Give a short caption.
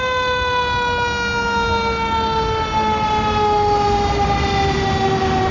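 Fire engine's siren wailing, rising and falling in pitch.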